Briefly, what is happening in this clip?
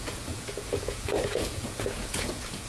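American Hairless Terrier puppy's paws and claws tapping and scrabbling on cardboard boxes: scattered light taps and knocks.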